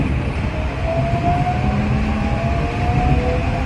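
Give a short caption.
Cabin running noise of a New Shuttle rubber-tyred people-mover car: a steady rumble of tyres on the concrete guideway.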